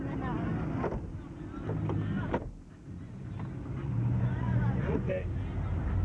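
A van door pulled shut, with a sharp knock about two seconds in, over a low steady hum of the idling van and indistinct voices inside the cabin.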